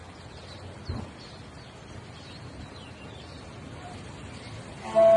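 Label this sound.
train horn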